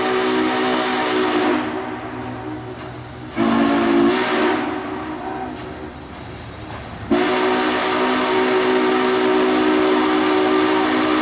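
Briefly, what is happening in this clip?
Union Pacific 844, a 4-8-4 steam locomotive, approaching with hissing steam and rapid chuffing that grows louder.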